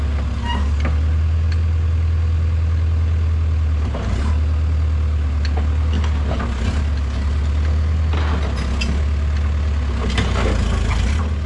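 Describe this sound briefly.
Case Poclain 688 tracked excavator's engine running steadily under load as the machine is driven down off a low-loader trailer, with a few sharp knocks and clanks along the way.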